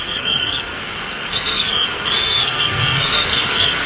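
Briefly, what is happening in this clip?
White-water river rapids rushing steadily around an inflatable raft, with a high, warbling whistle-like call repeating rapidly through most of it and a few low rumbles now and then.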